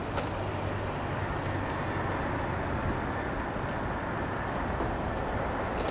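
Steady rumble of riding an electric scooter: wind and road noise with a low steady hum and a few faint clicks.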